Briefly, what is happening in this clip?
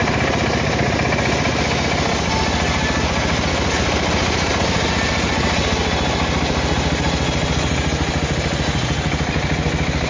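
Homemade band sawmill running continuously, its drive and bandsaw blade ripping teak boards. The high hiss of the saw shifts several times as boards are cut.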